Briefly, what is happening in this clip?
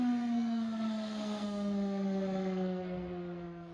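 Federal Signal Thunderbolt 1000 rotating civil defense siren ending its one-minute steady alert: it holds one steady tone.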